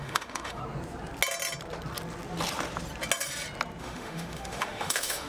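Metal tongs clinking and scraping against an aluminium tray as whole roast chickens are shifted and turned, in a row of sharp clicks and a few short scrapes. A low steady hum runs underneath.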